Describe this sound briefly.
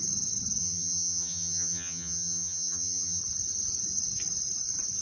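Steady chorus of crickets, one continuous high-pitched trill.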